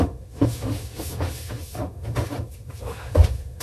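Knocks, clatters and rubbing from handling and wiping the inside of an open refrigerator. A sharp knock comes right at the start, then smaller clatters and a dull thump about three and a half seconds in.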